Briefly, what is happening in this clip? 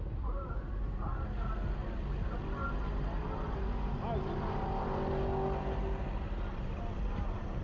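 Low steady rumble of a car engine running at idle, with people talking in the background.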